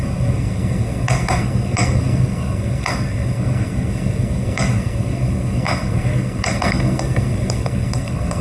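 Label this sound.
radio buttons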